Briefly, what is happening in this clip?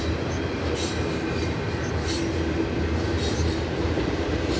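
Double-stack intermodal well cars rolling past: a steady rumble of steel wheels on rail.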